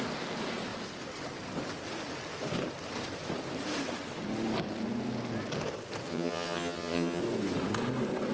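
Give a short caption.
Yamaha outboard motorboats running hard through choppy water, with the engine drone mixed with spray and wind on the microphone.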